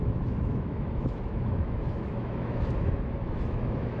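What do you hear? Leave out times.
Wind rumbling on the microphone of an open boat.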